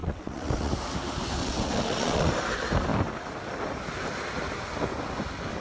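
A plow truck passing on a slushy road: a rushing hiss of tyres through slush that builds to a peak about two seconds in as it goes by, then fades to a steadier rush as it pulls away. Wind buffets the microphone at the start.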